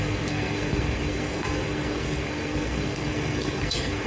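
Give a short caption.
Cutlery clinking against a plate during a meal: a few sharp, scattered clinks over a steady low hum.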